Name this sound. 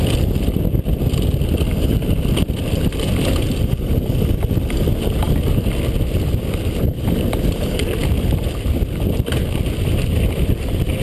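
mountain bike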